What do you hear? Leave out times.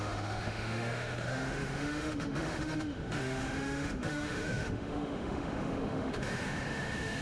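Vespa 50 Special with a Quattrini M200 two-stroke cylinder kit and a 2L Tech expansion-chamber exhaust, accelerating hard through the gears. The engine note climbs several times, with a short break and a drop in pitch at each gear change.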